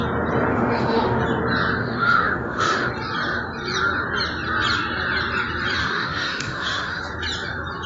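Birds calling outdoors: many short chirps overlap throughout, with a run of louder, harsher calls about one and a half to two and a half seconds in.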